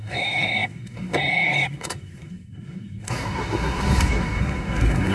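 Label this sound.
diesel engine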